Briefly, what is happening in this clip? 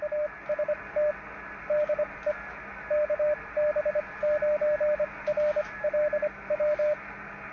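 Morse code from a shortwave transceiver.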